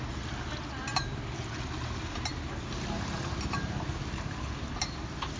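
Tea being 'pulled': poured back and forth between two stainless steel mugs to mix it, the stream splashing and trickling from one mug into the other, with a few short clinks of the metal mugs. A steady low hum runs underneath.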